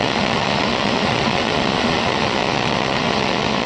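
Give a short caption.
A large waterfall's falling water, heard as a steady, even rushing noise with no breaks.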